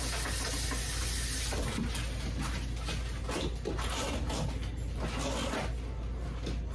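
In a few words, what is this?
kitchen tap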